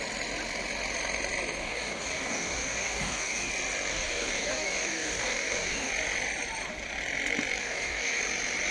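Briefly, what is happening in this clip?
Steady outdoor ambience.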